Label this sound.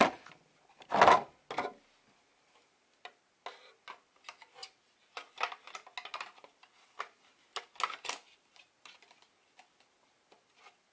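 floppy drive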